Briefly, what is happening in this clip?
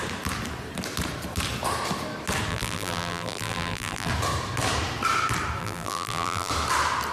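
Basketballs bouncing on a sports-hall floor: irregular thuds of dribbling, with an occasional ball off the hoop or backboard, echoing in a large hall.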